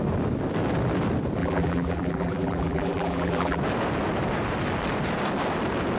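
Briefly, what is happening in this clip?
Loud, steady rush of the tornado's strong winds buffeting a moving vehicle, heavy wind noise on the microphone mixed with the vehicle's road noise.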